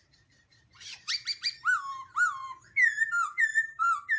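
Black-throated laughingthrush (Garrulax chinensis) singing loud, clear whistled notes. About a second in comes a quick run of rising notes, then two whistles that drop in pitch, then a string of alternating high and low two-note phrases.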